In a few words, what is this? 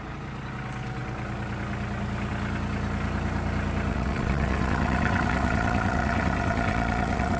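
tractor engine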